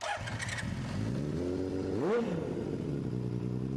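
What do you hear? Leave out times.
Honda CBX1000's inline-six engine through a Devil aftermarket exhaust.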